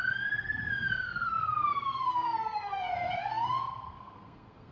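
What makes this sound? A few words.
siren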